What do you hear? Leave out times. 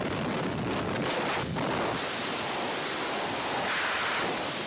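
Loud, steady rush of freefall wind on a skydiver's helmet-camera microphone.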